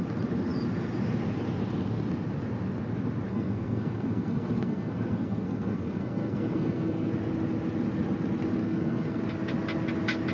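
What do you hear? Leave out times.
Steady engine and tyre noise inside a vehicle cruising on a highway.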